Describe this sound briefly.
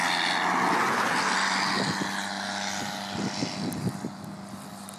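Case IH Puma 180 tractor's turbocharged six-cylinder diesel, straight-piped straight off the turbo, running loud. It fades somewhat as the tractor pulls away.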